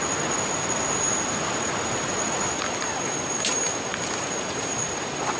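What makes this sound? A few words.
insect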